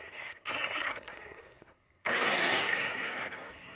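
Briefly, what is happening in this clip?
Electric RC monster truck running on ice and snow: its motor whines up and down in pitch as it speeds up and slows, while the screw-studded tires scrape over the ice.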